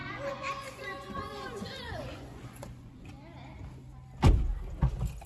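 Children's voices, then a car door shutting with a single heavy thump about four seconds in, followed by a couple of lighter knocks as someone settles into the 2021 Ford Bronco's driver's seat.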